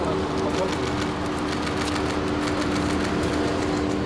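A car engine idling with a steady hum, under people's voices and scattered sharp clicks.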